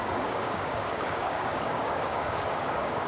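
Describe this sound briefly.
Steady rushing of flowing river water, an even hiss with no distinct splashes or clicks.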